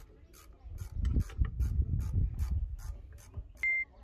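Ratchet wrench clicking, about four clicks a second, as a bolt is turned on an excavator engine, with a brief high squeak near the end.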